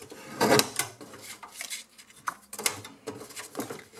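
Sliding cutting head of an Olympia paper trimmer drawn along its rail, slicing a strip off a sheet of paper, with the paper scraped and shifted on the trimmer bed. A run of rough scraping strokes, the loudest a little under a second in.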